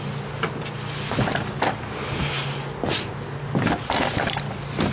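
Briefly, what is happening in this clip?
Knocks and bumps of a heavy TIG welder being shifted on a dolly out of a vehicle's cargo area.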